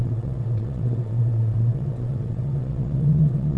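A low, steady hum with no speech, its tone shifting slightly about half a second in.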